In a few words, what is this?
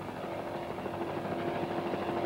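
engine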